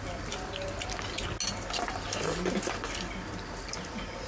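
Metal spoons clinking now and then against ceramic soup bowls as people eat soup: scattered short, sharp clinks.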